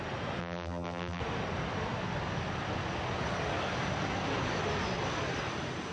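MiG-15 jet fighter's turbojet engine, a licence-built copy of the Rolls-Royce Nene, at takeoff power during the takeoff roll. A steady roar with a faint high whine above it, slowly growing louder.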